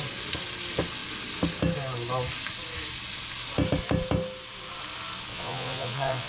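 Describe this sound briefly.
Bacon grease sizzling steadily in a pot of bell pepper, onion and chopped cabbage as more cabbage is added and stirred in.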